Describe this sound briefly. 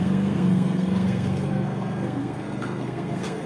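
Busy background ambience: indistinct voices over a low rumble.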